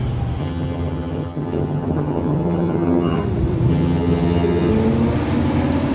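An engine running, then revving up: its pitch rises from about two seconds in and settles at a higher, steady speed.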